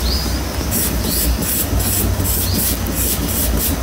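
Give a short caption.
Colored pencil scratching on sketchbook paper in short, quick, irregular strokes, over a low steady hum.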